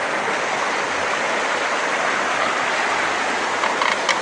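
Fast-flowing rocky stream rushing over shallow rapids, a steady wash of water noise. A few short, light knocks come near the end.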